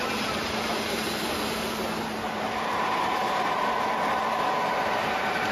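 O scale model train running on three-rail track, a steady rolling sound with a whine that swells as a streamlined model diesel locomotive passes close, about halfway through.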